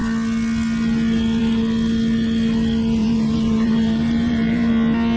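Planer-thicknesser running with a steady hum while a length of 4x2 softwood feeds through its cutters, with a faint, even hiss of planing.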